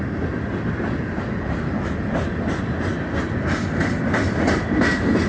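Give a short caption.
Freight cars of a passing BNSF mixed freight train rolling by on the rails.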